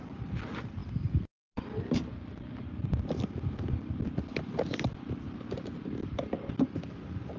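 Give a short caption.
Handling noise from a handheld phone being carried and moved about: a steady low rushing noise with scattered knocks and clicks.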